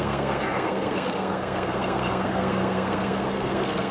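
Pickup truck driving at a steady speed on a gravel road, heard from inside the cab: a constant engine drone under a thick rush of tyre and road noise.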